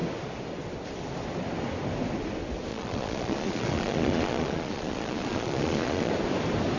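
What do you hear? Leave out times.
Ocean surf.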